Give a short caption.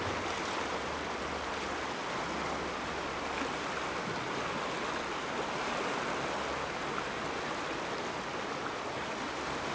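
Floodwater of a swollen river rushing past the bank and churning over a standing wave: a steady, unbroken rushing of turbulent water, the river running high after heavy rain.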